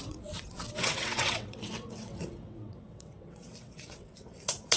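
Clear plastic gift wrap crinkling and rustling as it is handled, loudest in the first second and a half, then fainter rustles and two short sharp crackles near the end.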